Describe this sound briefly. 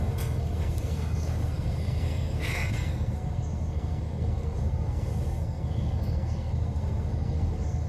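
Steady low drone of an Irish Rail ICR 22000-class diesel railcar heard inside the carriage, from its underfloor diesel engine.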